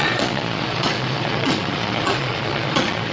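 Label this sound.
stirring stick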